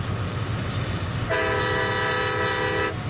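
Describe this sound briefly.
Freight train locomotive's multi-note air horn sounding two long blasts, a short one and a long one, the grade-crossing warning. Under it is the steady rumble of the train rolling along the track.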